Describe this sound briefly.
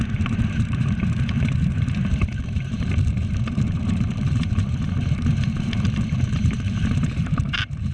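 Steady wind rumble on the microphone of a camera riding on a moving dog sled, with the sled's hiss over the snow trail.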